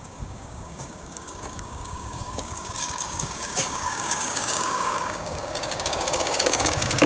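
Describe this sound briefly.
Garden-scale model goods train approaching and running past close by, its wheels ticking rapidly over the track.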